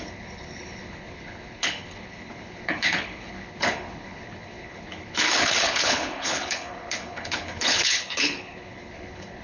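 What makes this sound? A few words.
impact driver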